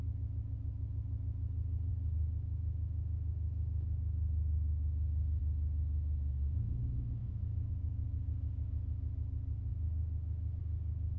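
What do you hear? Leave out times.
Subaru Legacy 2.0GT (BP5) turbocharged EJ20 flat-four, breathing through an aftermarket FGK / Fujitsubo Super R exhaust.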